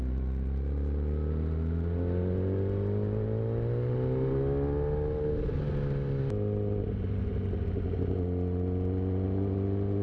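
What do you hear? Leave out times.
Inline-four litre superbike engine pulling steadily up through the revs, its pitch rising slowly.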